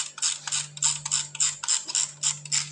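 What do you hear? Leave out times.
Dial of a mechanical 24-hour segment timer being turned by hand.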